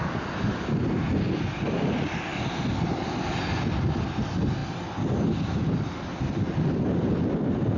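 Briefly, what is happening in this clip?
Bombardier Global Express business jet's twin rear-mounted turbofans at climb power after takeoff: a loud jet noise with a whine that falls in pitch as the jet passes and climbs away.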